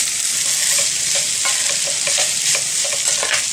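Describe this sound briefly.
Pasta and chopped vegetables sizzling in a hot non-stick pan while a spatula stirs and scrapes through them over and over.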